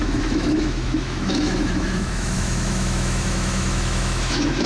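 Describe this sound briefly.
Diesel engine of a Massey Ferguson MF50E backhoe running steadily while the rear bucket is worked.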